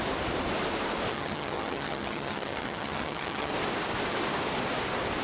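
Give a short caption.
Mountain stream cascading over boulders in a narrow rock gorge: a steady, unbroken rush of water.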